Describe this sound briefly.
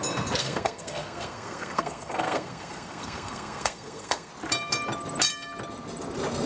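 Vintage electric tram running on street track. Its wheels click and knock over rail joints and points.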